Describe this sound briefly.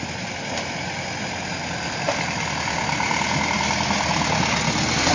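Wind buffeting the microphone hard on an open beach.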